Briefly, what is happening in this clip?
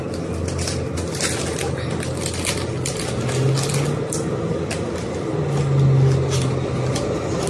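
Plastic poly mailer bag crinkling as it is handled and cut with scissors, with scattered short clicks and snips.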